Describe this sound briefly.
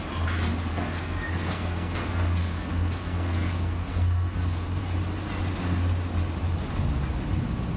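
Underground mining machinery running steadily: a loud low drone with rattling and clattering over it.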